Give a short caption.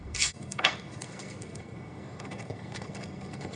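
Blue masking tape being pulled off the roll and torn.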